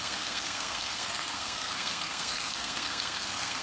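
Ground-beef meatballs frying in a skillet over medium heat: a steady sizzle with faint scattered crackles.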